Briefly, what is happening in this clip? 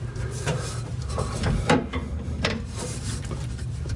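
Irregular clicks, knocks and scraping of hand tools and metal parts being worked on a car's front steering linkage while bolts are fitted.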